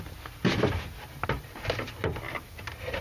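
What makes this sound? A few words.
antenna handling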